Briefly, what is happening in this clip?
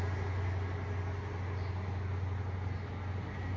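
Great Western Railway High Speed Train with Class 43 diesel power cars running along the platform and away.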